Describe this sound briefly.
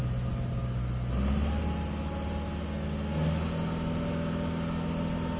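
Small harbour ferry boat's engine running with a steady low drone that changes pitch a few times as the throttle changes.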